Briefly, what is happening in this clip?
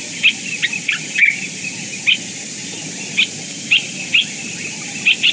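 Wild birds chirping: many short, high calls in quick clusters.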